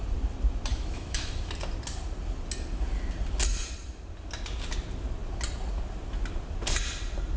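Irregular sharp metallic clicks and ticks of a small hand tool and parts knocking against a mountain bike frame during assembly, over a steady low rumble.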